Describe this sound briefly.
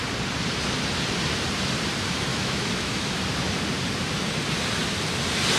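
Lake Superior surf washing onto the beach: a steady hiss and rumble of waves.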